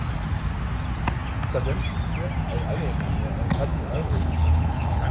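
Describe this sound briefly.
Open-air ambience between rallies: a steady low rumble with faint, distant voices, broken by four short sharp knocks spread through.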